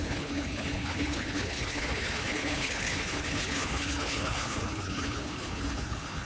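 Street traffic: a steady hum of vehicle engines running along the road, with a faint engine drone that fades out about two and a half seconds in and briefly returns.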